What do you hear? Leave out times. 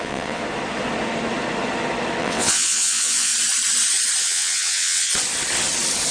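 Chicago Electric 95136 plasma cutter switched on with a few clicks, its machine hum running.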